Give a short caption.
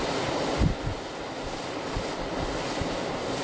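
River water rushing steadily over shallows.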